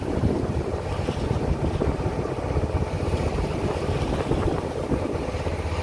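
Wind on the microphone and water rushing past the hull of a sailing ketch under way at sea, a steady gusty rush with a low hum underneath.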